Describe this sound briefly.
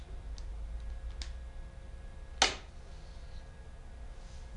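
A few scattered clicks and knocks of objects being handled.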